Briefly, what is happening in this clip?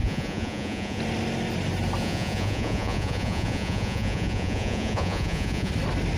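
Kioti DK4510 tractor's four-cylinder diesel engine running steadily under work, with a few light knocks scattered through.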